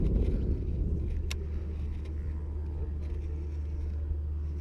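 Wind buffeting an action-camera microphone: a steady, heavy low rumble, gustier at first and easing after about a second and a half. A single sharp click sounds about one and a half seconds in.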